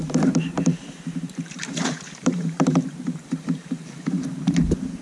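Irregular knocks and clatter of a landing net and rod against a plastic fishing kayak, with short splashes from a black bream thrashing at the surface as it is netted.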